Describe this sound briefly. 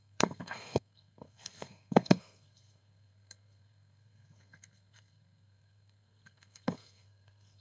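An empty plastic bottle with wooden popsicle sticks on it being handled and pressed by hand: scattered crinkles, taps and clicks in a few short clusters, over a faint steady hum.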